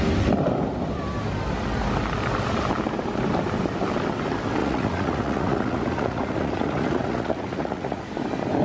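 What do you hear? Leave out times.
Bellagio fountain water jets spraying and splashing back into the lake in a loud, steady rush.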